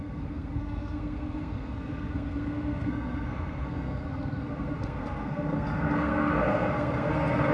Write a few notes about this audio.
recording inside a pipe on a service hatch cover ot the base of one of the stadium's giant lighting poles.